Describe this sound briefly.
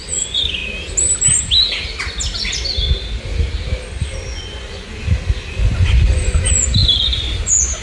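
Small birds chirping: short calls scattered throughout, several sweeping sharply downward in pitch. Under them is a low, uneven rumble on the microphone.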